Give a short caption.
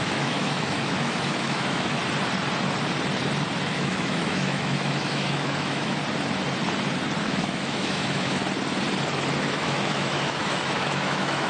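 AH-64D Apache attack helicopters flying low past, their rotors and twin turboshaft engines making a steady, dense rush of noise.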